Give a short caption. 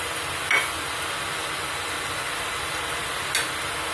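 A utensil clinking and tapping against a stainless steel soup pot, about eight irregular light knocks.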